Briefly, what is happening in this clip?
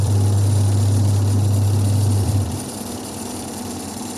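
Sharp Aqua Magic twin-tub washing machine motor running with a low mains hum.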